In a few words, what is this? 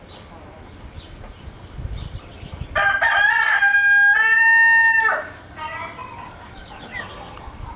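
rooster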